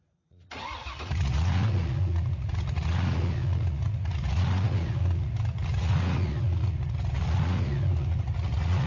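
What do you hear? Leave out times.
Supercharged V8 hot rod engine with Enderle mechanical fuel injection and open zoomie headers, restarted warm.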